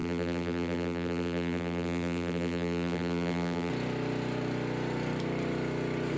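Bilt Hard 3500 PSI gas pressure washer's 224cc engine running steadily. About six seconds in, its note changes to a different steady pitch.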